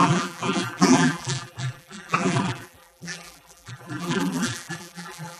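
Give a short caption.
A Jack Russell terrier and a Lakeland terrier puppy growling in repeated bursts as they play tug-of-war with a toy.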